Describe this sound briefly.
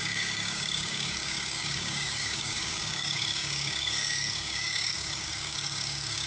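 Electric drill running steadily, its core bit grinding a hole through a glass window pane while water is poured on to cool it.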